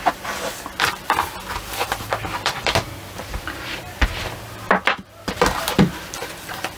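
Irregular sharp clicks and knocks of craft supplies and a plastic container being handled and set down on a work table, with the loudest knocks a little past the middle.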